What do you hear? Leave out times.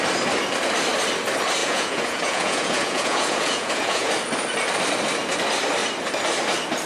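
Stainless-steel passenger cars of VIA Rail's The Canadian rolling past, wheels clattering over the track in a dense run of clicks.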